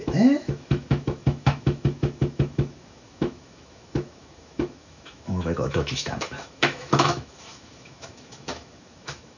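An ink pad dabbed quickly and repeatedly onto a clear acrylic stamp to ink it, a run of about a dozen soft taps, followed by a few single clicks of the pad's plastic case, with a murmured voice at the start and again partway through.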